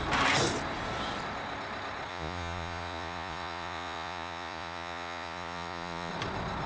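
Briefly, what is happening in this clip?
A bus engine idling with a low, steady rumble.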